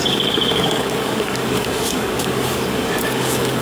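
Honey bees buzzing around open hive boxes, a steady low hum.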